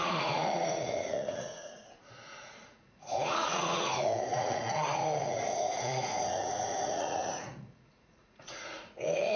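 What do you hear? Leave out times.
Male voice making long wordless vocal sounds into a handheld microphone, sound poetry rather than words.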